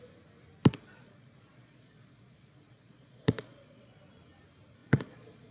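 Four sharp computer mouse clicks, unevenly spaced, the first a quick double-click.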